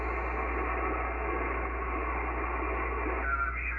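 Receiver audio from an ICOM IC-7300 transceiver's speaker: a steady hiss of band noise, narrow and muffled, with a voice coming through the static near the end.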